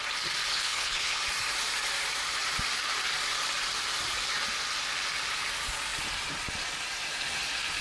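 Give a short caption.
Tilapia fillets sizzling steadily as they fry in their olive-oil and lime marinade in a pan on medium heat.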